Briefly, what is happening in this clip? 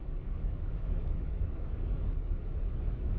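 Car accelerating hard.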